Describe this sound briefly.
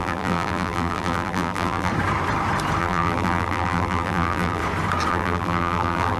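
A wooden lake boat's motor running steadily under way.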